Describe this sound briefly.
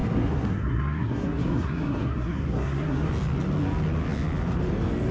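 A large pack of off-road dirt bikes racing off from a mass start, many engines running hard together, the rider's own two-stroke KTM 250 EXC among them.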